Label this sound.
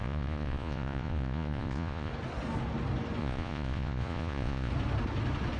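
bus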